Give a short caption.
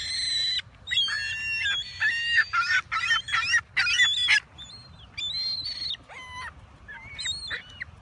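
Ring-billed gulls calling over food.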